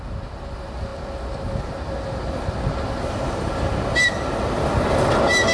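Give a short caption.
A ChS200 electric locomotive approaching with a rising rumble of wheels on rail, sounding short, high-pitched signal toots.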